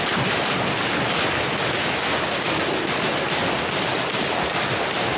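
Skipping ropes of a group of jumpers slapping the gym floor: a steady stream of overlapping ticks, with stronger slaps about twice a second.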